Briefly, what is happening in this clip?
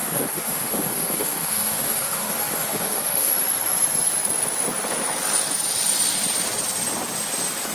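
Marine One, a Sikorsky VH-3D Sea King helicopter, running on the ground with its rotors turning: a steady rotor and engine rumble with a high turbine whine.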